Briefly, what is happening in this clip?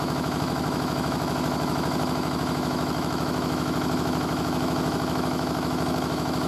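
Petter AVA1 single-cylinder diesel engine running steadily, driving a Dale Panther generator.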